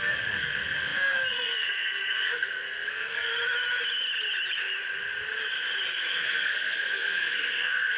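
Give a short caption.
Electric go-kart at speed, heard from the driver's seat.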